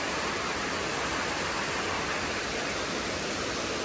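Steady rush of whitewater from a mountain creek falling and churning through a narrow rock canyon just below.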